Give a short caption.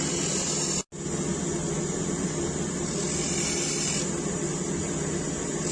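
Bench grinder motor running steadily with a constant hum, while a steel hook knife is ground against its emery wheel in repeated passes.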